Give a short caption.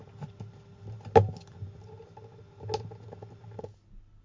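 Handling noise.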